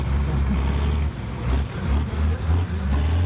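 John Deere tractor's diesel engine running hard under full load while pulling the sled, its pitch stepping up near the end.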